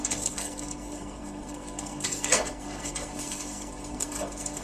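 Freshly baked Ramadan pide torn apart by hand: faint crackling of the crisp crust as it breaks, with a louder crackle about two and a half seconds in.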